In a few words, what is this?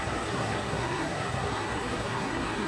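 machinery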